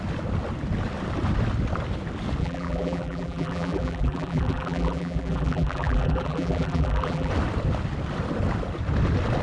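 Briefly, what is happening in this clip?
Wind buffeting the microphone and water rushing and splashing along the hull of a Scruffie 16 wooden sailing dinghy under way, steady with gusts.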